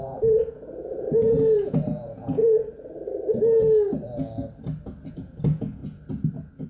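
Barbary dove (ringneck dove) cooing in its bowing display: a low rolling coo repeated about once a second, growing weaker over the last couple of seconds before it stops.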